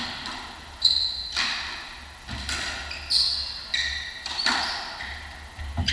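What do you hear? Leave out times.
Squash rally: the ball is struck by racquets and smacks off the court walls.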